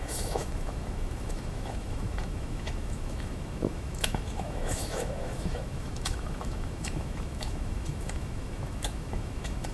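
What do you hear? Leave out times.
Close-miked chewing of spicy ramen noodles: irregular short wet clicks and mouth smacks over a steady low hum.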